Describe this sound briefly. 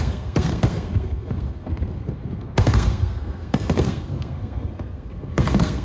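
Fireworks display: aerial shells bursting in irregular loud bangs over a continuous low rumble.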